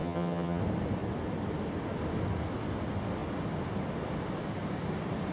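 Steady low rumbling outdoor background noise, with a brief high hiss just before the end.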